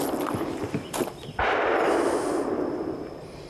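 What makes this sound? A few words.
gunshot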